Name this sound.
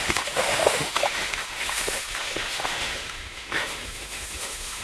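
water splashing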